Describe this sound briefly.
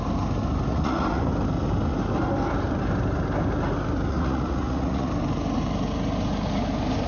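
Tube-well drilling rig's diesel engine running steadily, with water gushing out of the pipe into the mud pit.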